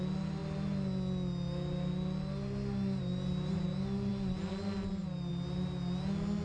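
Multirotor drone's motors and propellers whirring close to its onboard camera, a hum made of several pitches that waver up and down together as the motor speeds change, with a brief dip and sweep about four and a half seconds in.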